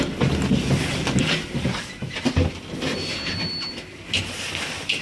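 Irregular knocks, clicks and rustling handling noise while moving through an elevator doorway, with a brief faint high beep about two and a half seconds in.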